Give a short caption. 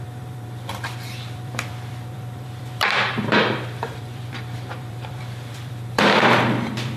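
A cleaver chopping a chicken wing off against a cutting board.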